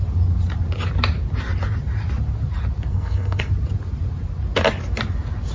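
Light clicks and taps of a new gasket and the carburetor being fitted by hand onto a Husqvarna 128LD trimmer engine, with one sharper click about four and a half seconds in, over a steady low hum.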